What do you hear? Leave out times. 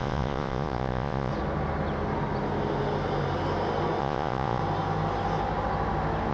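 Heavy diesel engines of a backhoe loader and a dump truck running, revving up and down with the engine pitch rising and falling as the machines work.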